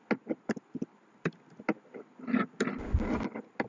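Computer keyboard keys clicking one at a time as a word is typed, about nine separate keystrokes. About two and a half seconds in comes a louder, brief rustling thump with some low rumble.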